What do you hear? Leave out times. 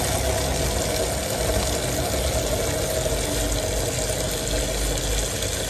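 Water running from an outdoor tap and pouring into a plastic basin.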